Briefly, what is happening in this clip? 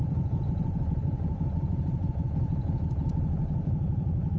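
Cruiser motorcycle engine running steadily at low revs while the bike is ridden slowly, heard close up from a camera mounted on the bike: an even, fast pulsing with no revving.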